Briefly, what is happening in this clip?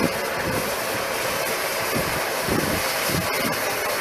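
Peppercorn A1 Pacific steam locomotive 60163 Tornado standing with steam hissing steadily from it, with no exhaust beats.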